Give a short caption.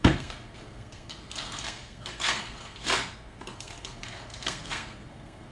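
Trading card pack wrapper crinkling and cards being handled.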